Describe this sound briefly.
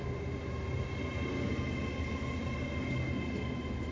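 LNER Class 801 Azuma electric trains passing at speed with a steady rush of running noise. The first train draws away.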